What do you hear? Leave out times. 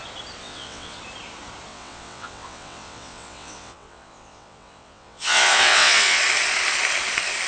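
Steak frying in a hot pan, sizzling loudly.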